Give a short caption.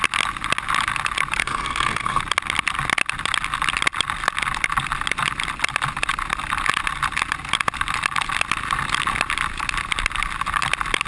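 Dirt bike being ridden over a rough dirt trail, heard from a camera mounted on the bike: the engine runs under a steady rush of wind noise, with frequent knocks and rattles from the bumps.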